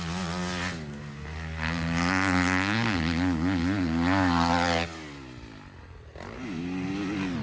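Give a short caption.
Motocross bike engines revving on a track, the pitch rising and falling repeatedly with the throttle.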